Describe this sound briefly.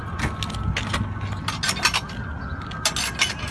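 Wailing emergency siren.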